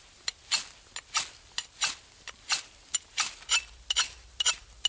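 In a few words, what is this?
flint and steel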